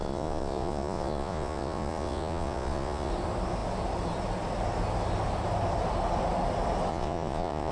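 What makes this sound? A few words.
rumble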